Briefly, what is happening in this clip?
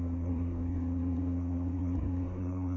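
Just Aircraft Highlander's engine and propeller running steadily at low power on the ground: an even drone with a constant low hum and a steady tone above it. The gauge checks read good: oil pressure, cylinder temperature and fuel pressure.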